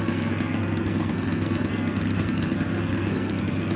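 A steady low mechanical hum, like a motor running, holding an even pitch and level throughout.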